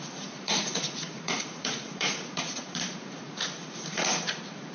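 Tarot cards being shuffled and handled: a dozen or so short, sharp card clicks and snaps at irregular intervals.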